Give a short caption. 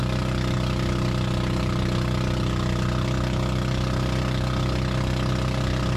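Pump boat's engine running steadily under way, a constant droning hum.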